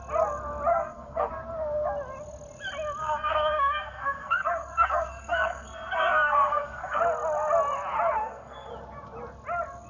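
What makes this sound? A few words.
dogs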